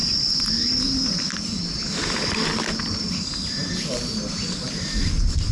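Steady high-pitched insect drone with a few light clicks. About five seconds in, louder low rustling and knocks begin.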